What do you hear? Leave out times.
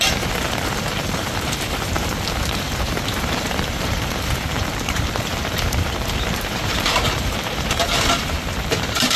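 Steady hiss of heavy rain.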